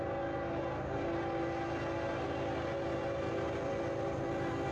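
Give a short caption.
A CSX freight train's diesel locomotive sounding one long, steady horn chord as it approaches, over the low rumble of the train.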